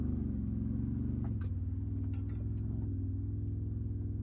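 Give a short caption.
Side-by-side UTV engine running steadily as it drives, a constant low drone.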